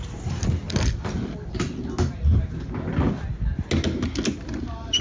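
Toy engines and the camera being handled: several sharp clicks and knocks among soft rustling, the loudest knocks about four seconds in.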